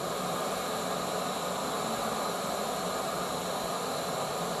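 Campingmoon XD-2F canister gas stove burning at full flame: a steady rushing hiss from the burner.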